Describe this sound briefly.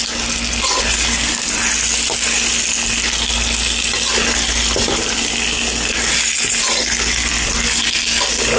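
Sliced bitter melon stir-frying in a pan with its chopped spices: a steady sizzle, with a metal spoon scraping and clinking against the pan as it is stirred.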